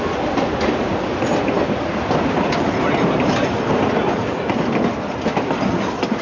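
Narrow-gauge railroad passenger coach rolling along the track, heard from inside the open-windowed car: a steady, loud rumble of steel wheels on rails with irregular clicks and clacks over the rail joints.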